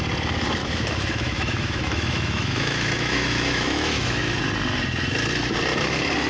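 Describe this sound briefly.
Kawasaki KLX300R dirt bike's single-cylinder four-stroke engine under way on a trail, its engine speed rising and falling as the rider works the throttle.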